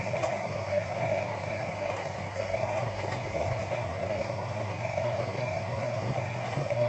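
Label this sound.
computer mouse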